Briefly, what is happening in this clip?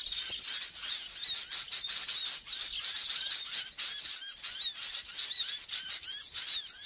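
Sooty-headed bulbuls (kutilang) calling in a noisy, agitated chorus of dense, overlapping high chirps without a break. It is a bird-trapping lure recording, meant to draw other birds in.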